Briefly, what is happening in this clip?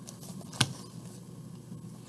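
Page of a large hardcover picture book being turned by hand.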